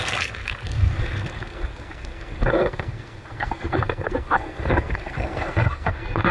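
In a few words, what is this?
water splashing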